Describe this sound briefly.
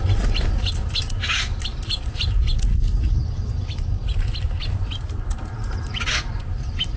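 House finches at a seed feeder: a scattered run of short, high chirps, with three louder brief bursts.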